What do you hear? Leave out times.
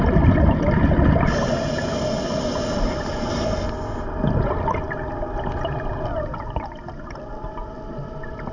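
Scuba diver breathing underwater through an Atomic regulator: each exhalation is a burst of rushing bubbles and each inhalation a hiss through the regulator.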